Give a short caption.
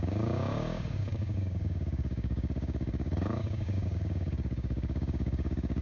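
Honda CBR250RR parallel-twin engine through an Akrapovič carbon slip-on silencer.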